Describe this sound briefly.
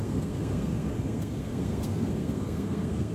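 Steady low cabin noise of a passenger aircraft in flight, engine and airflow heard from inside the cabin, with a faint steady hum above it.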